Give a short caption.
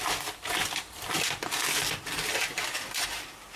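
Kitchen knife cutting through a glazed cake on a tray.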